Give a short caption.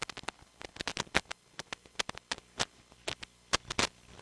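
Irregular crackling clicks and bursts of hiss: static picked up by an analog FPV video receiver.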